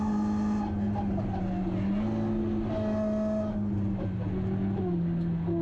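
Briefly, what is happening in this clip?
BMW Compact's 1.9-litre four-cylinder engine heard from inside the caged cabin, held at high revs and climbing slowly in a high gear.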